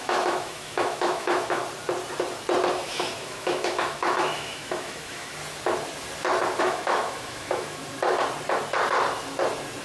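Chalk writing on a chalkboard: quick, irregular taps and short scrapes as each stroke is made, with a short pause about halfway through.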